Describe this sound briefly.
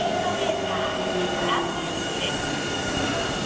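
Nankai Rapi:t limited express electric train pulling in and braking, its motor whine falling slowly in pitch as it slows.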